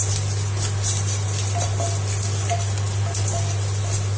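Spatula stirring sliced onions and green chillies in a frying pan, with light ticks and faint crackling from the frying, over a steady low hum.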